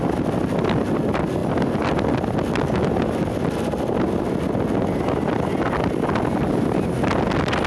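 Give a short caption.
Loud, steady wind noise on the microphone of a camera riding on a moving motorcycle.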